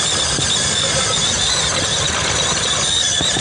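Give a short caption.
WPL D12 RC mini pickup's electric drive whining steadily and high as it crawls over dirt and grass, with a few light clicks.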